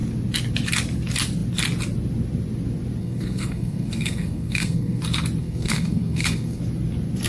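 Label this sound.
lock cylinder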